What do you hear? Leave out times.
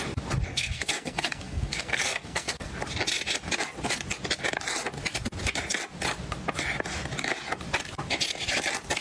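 Close-up rustling and crinkling of paper memo pads and plastic packaging being handled, with many small taps and scrapes.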